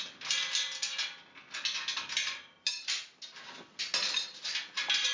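Metal clattering and rattling in repeated short bursts, some with a faint ring.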